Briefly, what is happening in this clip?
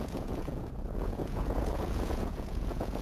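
Wind buffeting the microphone of a video camera carried aloft on a kite: a steady, deep rushing rumble.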